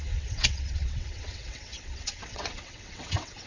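A few sharp clicks, about a second apart, from a knife working bamboo strips, over a low rumble that fades after the first second or so.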